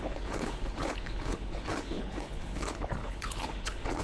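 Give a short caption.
Close-miked biting and chewing of a ball of pomegranate seeds: dense, irregular crunching and crackling of the seeds bursting between the teeth, kept up throughout.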